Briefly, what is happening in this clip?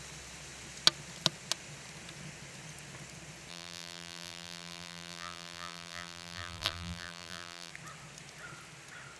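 Wood fire crackling in a cast aluminum chiminea, with sharp pops scattered through. A bird calls in three short runs of repeated calls in the background.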